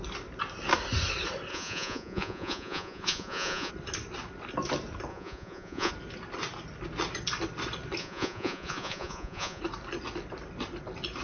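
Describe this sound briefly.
Close-up mukbang eating sounds: people chewing and biting food, with many irregular wet smacks and sharp little clicks.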